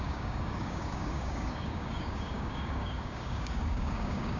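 Steady rushing noise of a small river's flowing water, with a low rumble underneath and a few faint bird chirps in the middle. A single light tick comes about three seconds in.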